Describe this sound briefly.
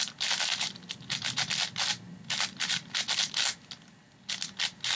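Plastic clacking of a 6x6 speedcube's layers being turned fast by hand, in quick runs of many clicks broken by brief pauses.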